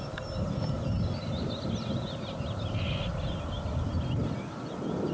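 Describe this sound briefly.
Birds singing: many quick, high chirps and short trills over a low, uneven rumble.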